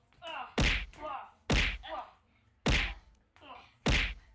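Children's hands striking each other's bodies in a rough slapping game: five loud whacks about a second apart, with short vocal cries between them.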